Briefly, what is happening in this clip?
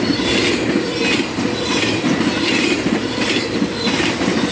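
Intermodal freight cars rolling past.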